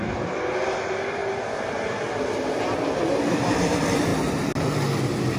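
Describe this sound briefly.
A field of IMCA Stock Cars' V8 engines racing around a dirt oval, many engines overlapping with pitch rising and falling as they throttle through the turns.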